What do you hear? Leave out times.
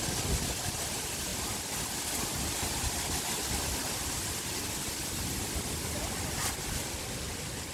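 Wind buffeting the microphone: a gusty low rumble over a steady outdoor rush.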